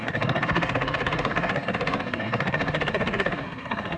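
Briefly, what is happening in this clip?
A boat's inboard engine chugging steadily with a rapid, even knocking beat.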